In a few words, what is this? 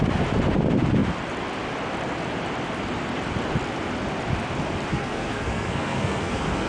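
wind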